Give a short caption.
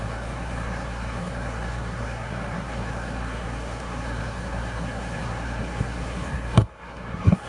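Electric air compressor running with a steady hum and a faint regular beat.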